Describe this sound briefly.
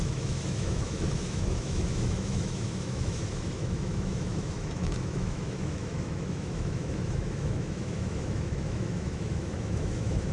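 Steady engine and road noise inside a vehicle's cabin while driving in heavy rain, a low rumble under the hiss of rain and tyres on wet pavement.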